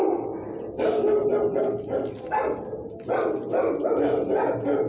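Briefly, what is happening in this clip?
Dogs barking in a shelter kennel, nearly without pause.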